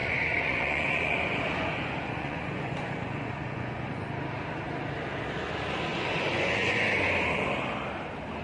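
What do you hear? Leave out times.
Road traffic going by.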